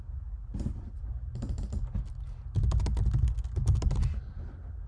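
Typing a word on a computer keyboard: short runs of keystrokes, the longest and loudest about three to four seconds in.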